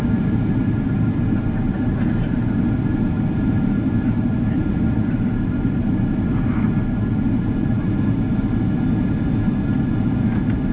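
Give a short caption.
Cabin noise inside a Boeing 767-400ER airliner in flight: a steady loud rumble of engines and airflow, with several faint steady whining tones above it.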